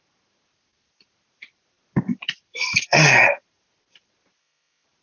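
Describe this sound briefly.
A lecturer's breathing close to the microphone, with the line otherwise silent.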